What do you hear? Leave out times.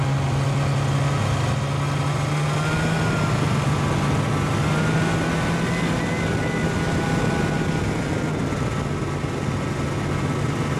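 Snowmobile engine running at a steady low speed, its pitch shifting slightly up and down, with a thin high whine wavering above it.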